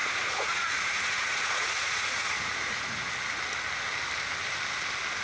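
Gram seeds (black chickpeas) sizzling in hot oil in an iron kadai, a steady hiss as they fry with onion and green chili.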